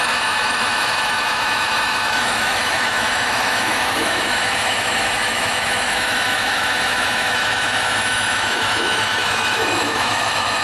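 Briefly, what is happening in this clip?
Electric heat gun running steadily, its fan blowing hot air with a few steady whining tones, used to shrink heat-shrink tubing over spliced wires.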